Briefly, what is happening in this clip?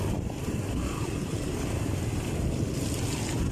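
Small dual-sport motorcycle engine running as the bike is ridden along a rough dirt road, heard from on the bike and mixed with rumbling wind and road noise.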